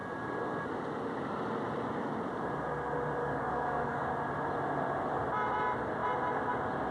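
Approaching Metra commuter train sounding its horn in two short blasts about five and a half seconds in, over a low rumble from the train that builds as it nears.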